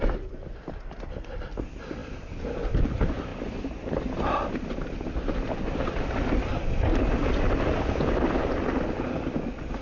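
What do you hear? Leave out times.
Mountain e-bike riding over rough trail: tyre noise with the bike rattling and knocking over bumps, and wind on the microphone.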